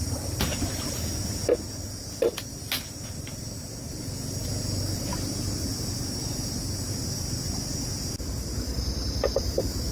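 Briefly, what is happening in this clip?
Knife chopping lemongrass on a wooden board.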